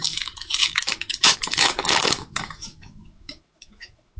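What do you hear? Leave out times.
Plastic cello wrapper of a Panini Prizm football card pack crinkling and tearing as it is opened by hand, in several bursts of crackling.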